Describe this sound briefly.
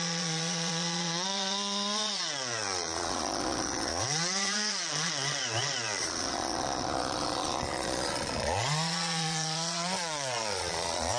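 An Oleo-Mac two-stroke chainsaw cuts through a felled conifer log, its engine held at high revs under load.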